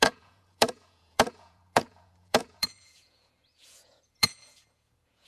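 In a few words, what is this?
hammer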